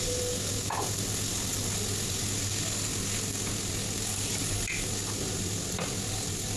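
Cut green beans, carrots and green peas frying in oil in an aluminium kadai: a steady sizzle, stirred with a wooden spatula at the start. A few sharp clicks sound over it, the loudest about four and a half seconds in.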